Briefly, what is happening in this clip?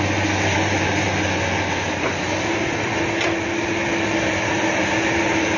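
Komatsu hydraulic excavator's diesel engine running steadily while it digs and loads soil into a dump truck, with a few short knocks.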